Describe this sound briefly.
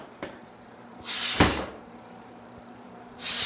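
Gloved punches and kicks striking a heavy bag and Thai pads in quick combinations of thuds and smacks.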